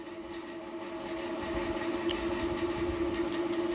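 A steady hum with a low rumble underneath that grows gradually louder, like a vehicle approaching.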